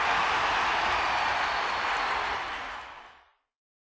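Crowd applause and cheering, a steady, even wash of sound that fades out about three seconds in.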